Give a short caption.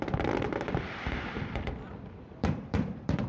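Fireworks display: aerial shells bursting in rapid volleys of sharp bangs over crackling.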